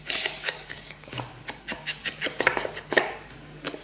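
Edges of scrapbook paper pieces being dabbed with a round foam ink blending tool on a Distress Ink pad, with the paper handled and shifted: a quick, irregular run of short taps and paper rustles, several a second.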